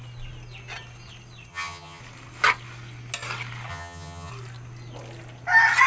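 Metal spoon stirring spaghetti in an aluminium pan, with a few separate clinks of the spoon against the pan about a second apart. A rooster crows loudly near the end.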